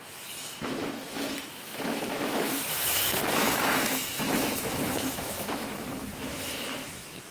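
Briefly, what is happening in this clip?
A mountain bike passing by on a flow trail.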